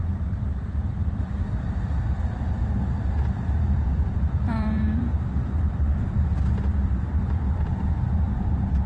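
Steady low rumble of a car's engine and road noise heard inside the cabin. A short pitched sound cuts in briefly about halfway through.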